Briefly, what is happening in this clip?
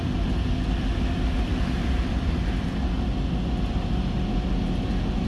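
Steady engine and road rumble of a moving car heard from inside the cabin.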